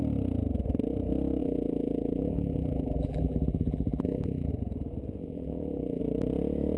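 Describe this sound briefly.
Dirt bike engine running as it rides a dirt trail, its pitch rising and falling with the throttle, heard from a camera mounted on the bike itself.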